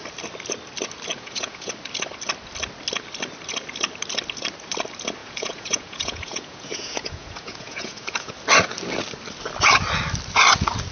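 Blue nose pit bull lapping water from a bucket: a steady run of soft, wet laps, about three to four a second. Near the end the lapping stops and a few louder short noises follow.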